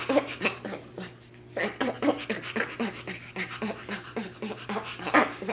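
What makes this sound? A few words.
monkey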